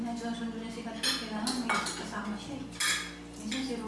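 Spoons and forks clinking against plates and serving dishes as several people eat at a table, a few separate clinks with the sharpest about three seconds in.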